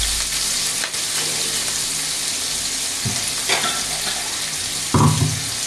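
Chopped onions sizzling steadily in hot oil in an aluminium kadai as they start to sauté, with a brief louder noise about five seconds in.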